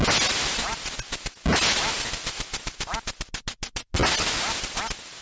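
Rapid gunfire: a fast string of cracks, then three long loud bursts of fire, the last fading out near the end.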